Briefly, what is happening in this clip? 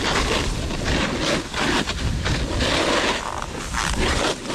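Wind buffeting the microphone of a snowboarder's point-of-view camera while riding, with rough rushing and scraping that swells and fades as the board runs over the snow.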